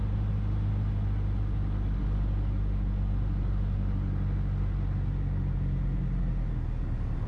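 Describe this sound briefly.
Steady low engine drone of a 1976 Cessna Cardinal 177RG's four-cylinder Lycoming engine at low power during the landing.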